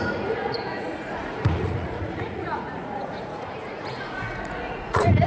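Gymnasium sound of a basketball game: a basketball bouncing on the court, over a murmur of voices in the hall, with one clear bounce about one and a half seconds in. A sharp knock comes just before the end.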